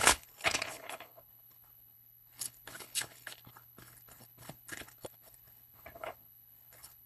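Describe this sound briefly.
A deck of tarot cards being shuffled by hand.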